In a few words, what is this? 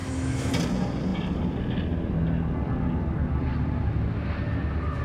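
ambience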